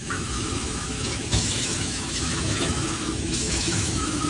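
Steady rush of running water that starts abruptly just after the beginning and holds level throughout.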